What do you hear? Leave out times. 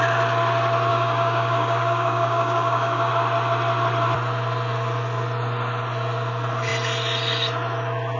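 Metal lathe running steadily while a carbide insert tool cuts a spinning brass bar, throwing chips: a continuous scraping cutting noise over the steady hum of the machine.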